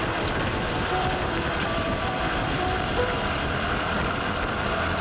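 Motorcycle on the move: a steady low rumble of engine and riding noise.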